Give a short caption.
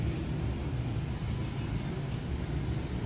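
Diesel engines of large sleeper coach buses rumbling as they pull past at close range through motorbike traffic.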